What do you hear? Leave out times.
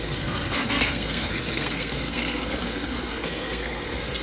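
Tap water running from a faucet into a stainless steel sink, over a steady low hum.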